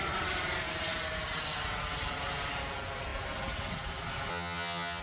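An FMS F-86 Sabre's 80 mm electric ducted fan whining as the model jet flies past. It is a dense, high whine with a thin steady whistle on top, and its pitch slowly falls before it fades near the end.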